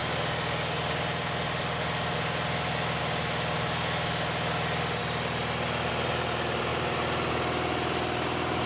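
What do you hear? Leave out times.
Sears SS/16 garden tractor's Onan 16 hp twin-cylinder engine idling steadily after a warm start, with a slight valve tick that the owner places at the front cylinder.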